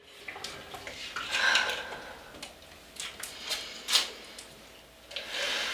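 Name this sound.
water tap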